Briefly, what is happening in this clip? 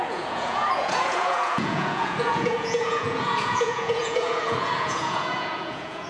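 Basketball game sound in a gym: the ball bouncing on the hardwood floor, sneakers squeaking in short chirps, and a crowd and players' voices throughout.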